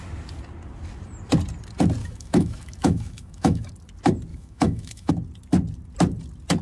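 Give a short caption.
Hammer striking the rusted steel sill of a Talbot Express campervan.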